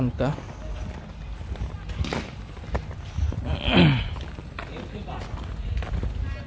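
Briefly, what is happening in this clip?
Footsteps of people walking on a paved path.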